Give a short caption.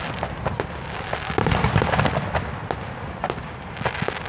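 Fireworks display: aerial shells bursting and crackling in rapid strings of sharp bangs.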